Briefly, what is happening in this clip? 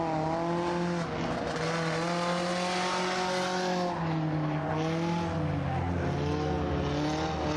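Several dirt-track race cars running laps, their engines rising and falling in pitch as they throttle up down the straights and ease off through the turns.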